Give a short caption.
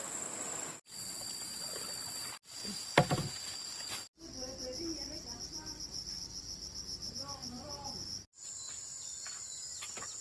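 Steady, high-pitched trilling of an insect chorus, with several sharp knocks.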